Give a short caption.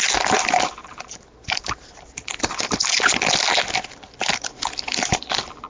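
Foil booster-pack wrapper crinkling and tearing open in the hands, in three spells of crinkling with lighter handling noises between.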